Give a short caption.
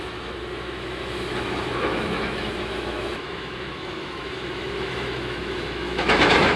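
John Deere 160G LC excavator's diesel engine running under load as it tears down a building.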